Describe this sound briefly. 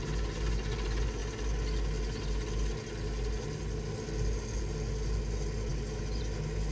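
Diesel engine of an XCMG XR240 rotary drilling rig running steadily, a constant low engine sound, while the rig holds and lowers a reinforcement cage into the bore.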